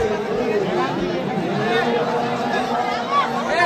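Dense crowd of many voices calling and chattering over one another, a steady mass of overlapping voices.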